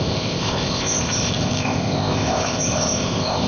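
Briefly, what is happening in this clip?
Small birds chirping and singing.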